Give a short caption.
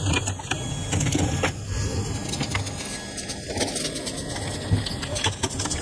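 Irregular small metallic clicks and clinks of screws, a screwdriver and a sheet-metal cover being handled as a UPS is opened up.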